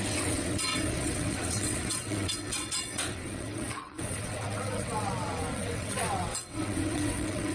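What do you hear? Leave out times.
Food sizzling on a hot steel teppanyaki griddle while a metal spatula scrapes and clacks against the cooking surface.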